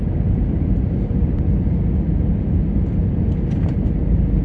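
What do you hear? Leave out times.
Steady cabin noise inside an Airbus A320neo on landing approach: the hum of its Pratt & Whitney PW1100G geared turbofans and airflow over the wing with flaps extended.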